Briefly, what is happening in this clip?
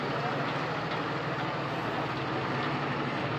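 Tata tipper truck's diesel engine running steadily close by.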